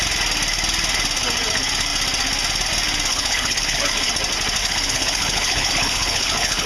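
Ford Model T's four-cylinder engine running steadily after being hand-cranked to life, a rapid even beat of firing strokes.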